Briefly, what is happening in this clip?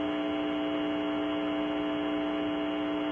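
Steady electrical hum made of several unchanging tones, with one low tone the strongest, heard on a narrow radio-quality audio line.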